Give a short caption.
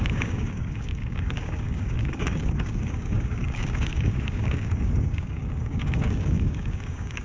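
Mountain bike riding down a dirt and rock trail: tyres crunching over the ground and the bike rattling, with frequent sharp knocks, over a steady low rumble of wind on the camera's microphone.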